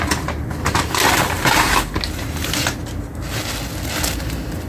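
Plastic packaging bag crinkling and rustling as it is pulled open by hand, in several rustles over the first three seconds, then only faint handling.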